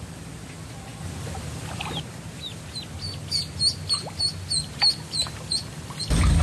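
Duckling peeping: a run of short, high, falling peeps, about three a second, getting louder midway. Near the end a louder, steady background noise cuts in suddenly.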